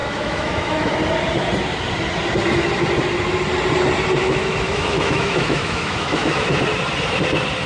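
Keikyu 1000 series electric train running past, with a steady rumble and a motor whine that rises slightly in pitch, while its wheels clack over the rail joints.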